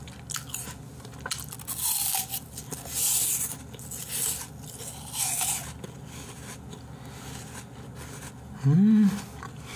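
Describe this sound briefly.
Crisp apple slices being bitten and chewed close to the microphone: a run of irregular crunches.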